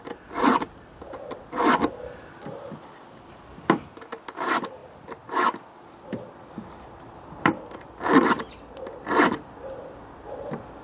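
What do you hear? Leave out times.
A round chainsaw file rasping across the cutter teeth of a saw chain: short strokes, often two or three in a row with pauses between, as the right-side cutters are sharpened one by one.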